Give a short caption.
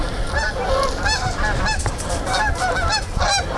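A flock of Canada geese honking as it circles in, many short calls overlapping without a break.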